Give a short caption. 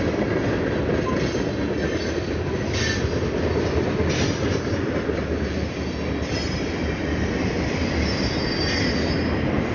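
Freight train of tank cars, flatcars and hoppers passing close by: a steady rumble of steel wheels on rail with repeated clicks over rail joints.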